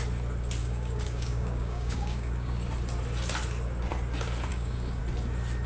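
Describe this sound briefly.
Foil trading-card packs crinkling and cardboard rustling as the packs are pulled out of a hobby box and stacked by hand: a few separate short crinkles.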